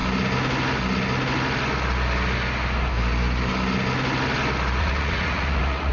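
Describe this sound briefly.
Simulated diesel truck engine sound of an RC model truck.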